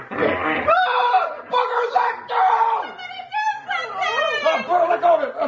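Human voices acting out a puppet attack without words: a growl to begin, then drawn-out wailing and high-pitched screams that glide up and down in pitch, with a little laughter.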